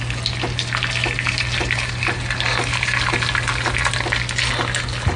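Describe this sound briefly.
Boiling water poured from a kettle in a steady stream into a cast-iron skillet over a dried chili: splashing and trickling with many small pops, to rehydrate the chili.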